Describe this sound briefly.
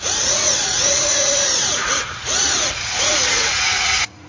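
A cordless drill-driver whirring in several loud bursts, its motor speeding up and slowing as screws are driven to fix a plastic back plate to a recoil pad.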